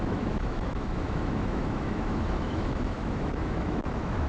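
Wind rushing over the microphone of a motorcycle at high speed, with a two-stroke single-cylinder engine (Yamaha RX135) running hard underneath, steady throughout.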